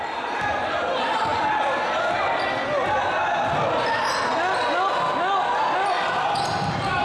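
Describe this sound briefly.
Basketball being dribbled on a hardwood gym floor during play, under a steady din of many overlapping voices from spectators and players, echoing in a large gymnasium.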